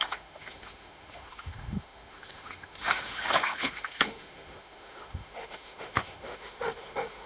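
Water splashing and sloshing in a plastic kiddie pool as a black Labrador paws and steps through it, with a longer splash about two and a half seconds in as the dog climbs out and scattered small splashes around it.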